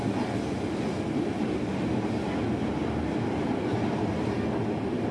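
Running noise of a JR Kyushu 305 series electric train heard inside motor car MoHa 305-104 on the underground subway section: a steady rumble of wheels on rail.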